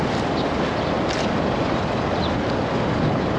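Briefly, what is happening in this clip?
City street traffic noise: a steady rumble of road vehicles.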